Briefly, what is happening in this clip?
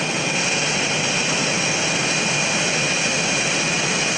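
Military jet fighter engine running steadily on the ground: a high whine over a rushing noise.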